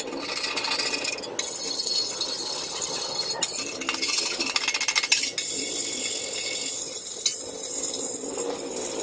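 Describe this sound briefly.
Hand-tool work on metal: rattling and rubbing.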